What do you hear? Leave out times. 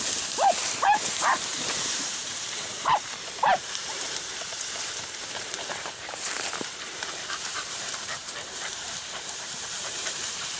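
Podenco Andaluz hunting dogs yelping in a quick series of short, high cries.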